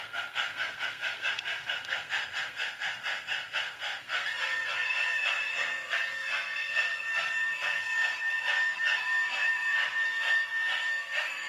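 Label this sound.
model locomotive sound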